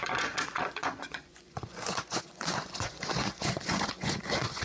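Kraft-paper padded mailer being handled and opened, crinkling and tearing in quick irregular crackles.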